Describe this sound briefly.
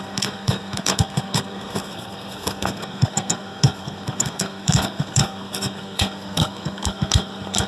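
Scratching, rubbing and scattered irregular clicks from a handheld phone camera being handled and moved close to foam insulation.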